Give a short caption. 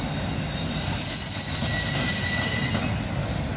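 Union Pacific intermodal freight train rolling past: a steady rumble of wheels on rail.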